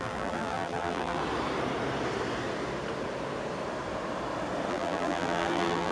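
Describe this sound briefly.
Road traffic.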